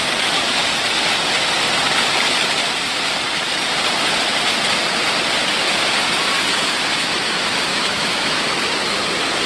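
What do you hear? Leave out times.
Small stream tumbling fast down a steep rocky channel: a steady rush of white water.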